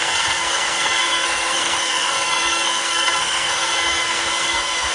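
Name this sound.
CNC router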